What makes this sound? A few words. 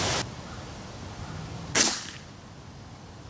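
air rifle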